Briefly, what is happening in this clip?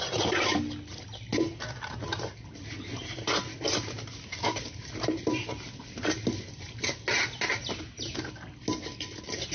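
Metal pots, a dark wok and steel plates clattering and scraping as they are scrubbed and rinsed by hand.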